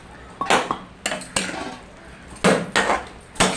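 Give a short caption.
Metal spoon clinking and scraping against a steel kadhai while stirring an egg in thick curry gravy: scattered single taps.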